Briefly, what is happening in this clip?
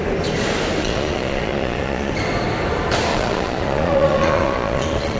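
Badminton hall ambience.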